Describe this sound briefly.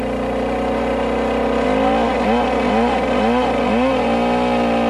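Two-stroke chainsaw running and cutting into a squared log, its engine speed rising and falling as the chain bites.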